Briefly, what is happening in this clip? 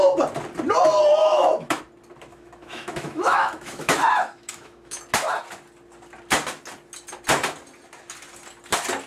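A man shouting in fits, with many sharp knocks and crashes of things being hit in between, in a small room.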